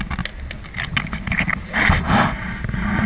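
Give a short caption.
Clicks and knocks of a steel square and pencil being handled on a pine board.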